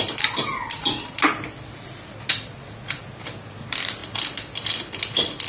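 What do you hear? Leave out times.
Hand ratchet clicking in quick runs with short pauses between them, as the oiled head bolts of a Harley-Davidson Twin Cam engine are run down and lightly snugged.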